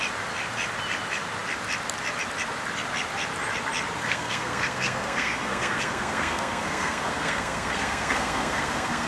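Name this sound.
cygnet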